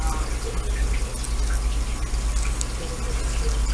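Low steady background hum with a faint hiss and a few faint small ticks.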